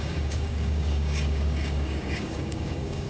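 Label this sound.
car door latch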